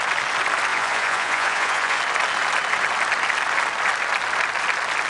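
Large audience applauding steadily, a dense wash of many hands clapping.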